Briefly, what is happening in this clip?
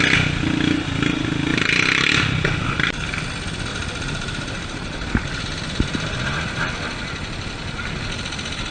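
Trials motorcycle engine running at low revs.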